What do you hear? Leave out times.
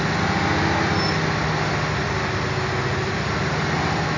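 MAN TGS 6x6 truck's diesel engine running steadily with a low, even hum, heard from inside the cab along with road noise.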